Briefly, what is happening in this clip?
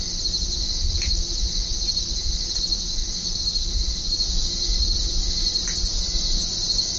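Crickets chirping in a steady, finely pulsing night chorus, over a low rumble, with a few faint clicks.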